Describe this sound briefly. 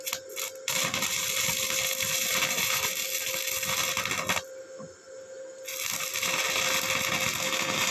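Stick-welding arc from an Ingco 130 A inverter welder burning a 2 mm electrode.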